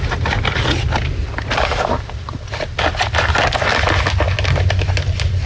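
Paper and a clear plastic bag of paper strips rustling and crinkling as hands rummage through them, in irregular handling noises with a sharper rustle about one and a half seconds in.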